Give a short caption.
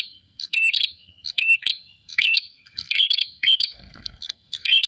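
Ashy tailorbird (prenjak kepala merah) giving its aggressive fighting call.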